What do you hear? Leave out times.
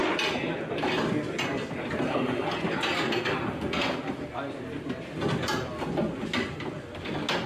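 Plastic chairs with metal legs being picked up and set down by many people, knocking and clattering at irregular moments, over the murmur of a standing crowd talking.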